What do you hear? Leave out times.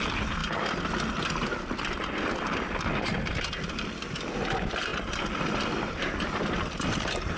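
Mountain bike rolling down a dry dirt trail: a steady crunch of tyres on dirt with frequent clattering knocks from the bike.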